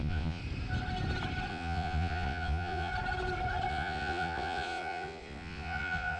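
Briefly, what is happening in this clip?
Mountain bike on a fast rocky descent, with wind and tyre rumble throughout. Over it.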